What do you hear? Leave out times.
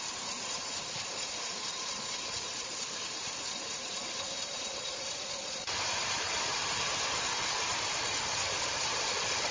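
Horizontal band sawmill running, its blade cutting lengthwise through a large log with a steady, noisy hiss.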